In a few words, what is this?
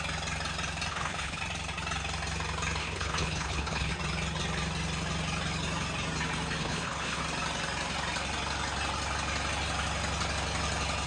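tractor engine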